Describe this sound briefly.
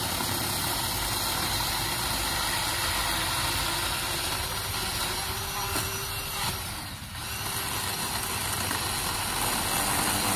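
Craftsman 20V cordless pole saw's electric motor and chain running as it cuts branches, in three long runs.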